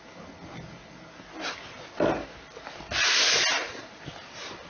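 Pencil scratching on note paper while notes are taken: two short scrapes a little under two seconds in, then a longer, brighter hissing stroke about three seconds in.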